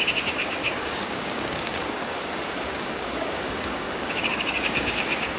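Eurasian magpie chattering: a rapid rattle in bursts, one about a second long at the start, a short one about one and a half seconds in, and another about halfway through.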